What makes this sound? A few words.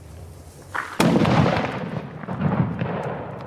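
firecracker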